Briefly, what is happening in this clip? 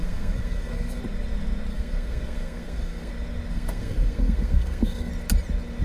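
Soft brushing and light taps of a paintbrush on a stretched canvas, over a steady low rumble and hum in the room.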